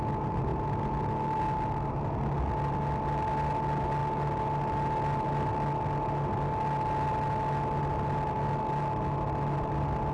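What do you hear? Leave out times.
Twin Honda 225 four-stroke outboard motors running hard at cruising speed, a loud, steady high whine over a low drone, with the rush of the wake water and wind.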